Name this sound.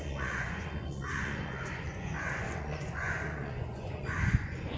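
crow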